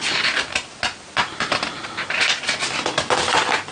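Pages of a thick-papered colouring book being handled and turned: soft paper rustling with a string of sharp clicks and flaps, most of them in the last second and a half.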